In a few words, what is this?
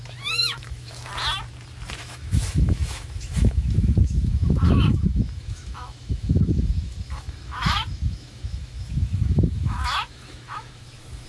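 bird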